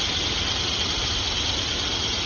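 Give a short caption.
A Joint Light Tactical Vehicle's diesel engine running steadily at low speed, under a steady high hiss.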